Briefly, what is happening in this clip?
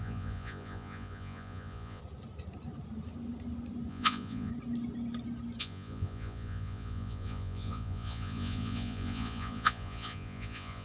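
A steady, high-pitched insect chorus from the grass and swamp, with a few sharp clicks and rustles from fishing tackle being handled.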